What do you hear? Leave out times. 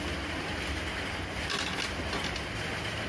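Small metal barrel-bolt latch clicking and sliding as the hinged door of a bird carrying box is unbolted, opened and shut again.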